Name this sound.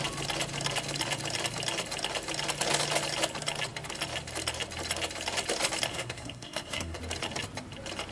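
sewing machine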